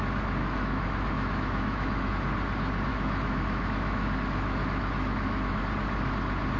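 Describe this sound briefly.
Cat D6H Series II bulldozer's six-cylinder diesel working hard as the blade pushes a load of rock and dirt.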